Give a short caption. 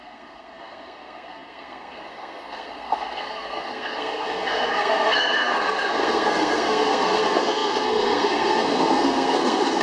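Union Pacific double-stack container freight train passing at speed.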